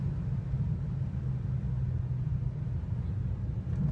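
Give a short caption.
Piston engines of a light twin-engine aircraft droning steadily, heard inside the cabin during landing.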